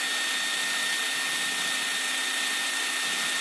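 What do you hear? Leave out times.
Electric drill running steadily with a 1/16-inch bit, drilling a hole through a carburetor throttle butterfly to improve idle with a radical cam.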